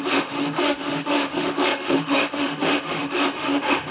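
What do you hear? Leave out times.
Handsaw cutting through a wooden board in quick, even back-and-forth strokes.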